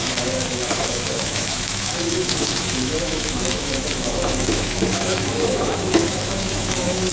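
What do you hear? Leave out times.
Chicken pieces and fried onions sizzling in coconut oil in a non-stick frying pan as they are stirred with a wooden spatula, with occasional soft scrapes and knocks of the spatula on the pan. The chicken is cooking dry in the oil and its own juices, with no water added.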